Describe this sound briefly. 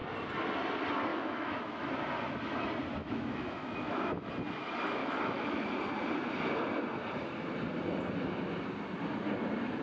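Jet engines of an Edelweiss Air Airbus A320 at climb power, a steady, loud rumble as the airliner climbs away overhead.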